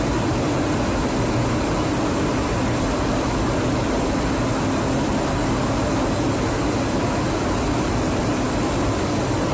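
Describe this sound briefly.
Steady aircraft noise, a drone of engines and rushing air, heard from inside a KC-135 Stratotanker during in-flight refuelling.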